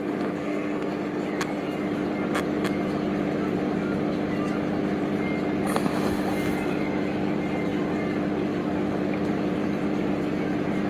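Aquarium pump humming steadily with a low drone, with a few faint clicks.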